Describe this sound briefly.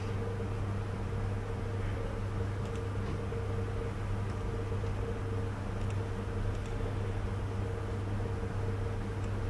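Steady low electrical hum with a fainter higher tone above it, and a few faint clicks.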